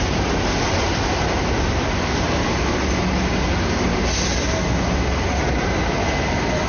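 Steady low rumble with a hiss over it, as heard while walking through an airport terminal concourse, with a brief rustle about four seconds in. A faint steady high tone comes in near the end.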